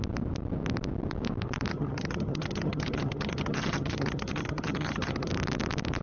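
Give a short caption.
Off-road race vehicle driven fast over rough desert ground, heard from inside the cab.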